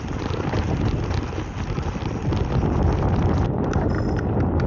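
Mountain bike riding fast down a rough dirt singletrack: the bike rattles and clatters over the bumps, with wind buffeting the camera microphone. A little over three and a half seconds in, the wind hiss drops away as the bike enters a tunnel.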